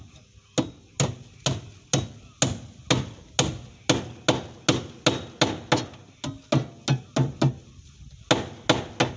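Hand hammer striking the timber-braced plywood formwork of a foundation footing: a steady run of sharp blows, about two a second, each with a short ring, pausing briefly about eight seconds in before quicker blows resume.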